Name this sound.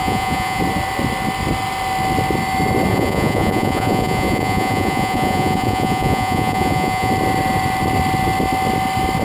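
quadcopter drone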